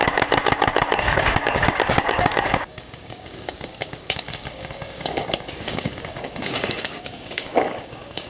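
Paintball marker firing a rapid string of shots, about nine a second, that stops abruptly about two and a half seconds in. After that there is only faint rustling and a few scattered knocks as the player moves through brush.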